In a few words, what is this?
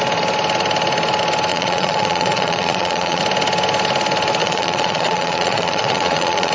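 machine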